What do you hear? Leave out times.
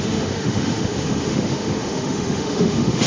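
Malabar Express passenger train in motion: steady running noise of the coaches on the rails.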